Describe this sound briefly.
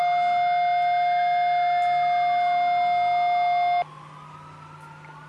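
Several emergency-vehicle sirens wailing at once, their pitches gliding up and down and crossing.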